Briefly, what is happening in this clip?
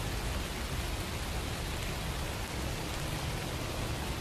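Steady, even hiss with a low rumble beneath it, unchanging throughout.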